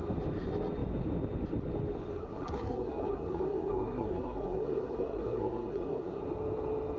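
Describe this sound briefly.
Airliner engines droning steadily: a constant whine over a low rumble.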